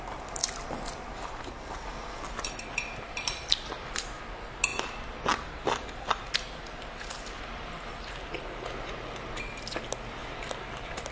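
Close-miked eating of steamed dumplings: wet chewing and mouth sounds, with chopsticks clicking and clinking against each other and the dish in a string of short sharp ticks and a few brief pings. A faint low hum runs underneath.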